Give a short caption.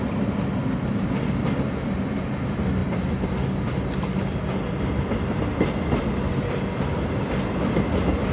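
Passenger trains rolling slowly over station tracks: a steady rumble of wheels on rail that grows louder.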